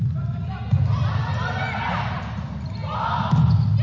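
Volleyball rally on an indoor hardwood court: the ball is struck with sharp smacks about a second in and again near the end, over steady crowd noise and voices in the hall.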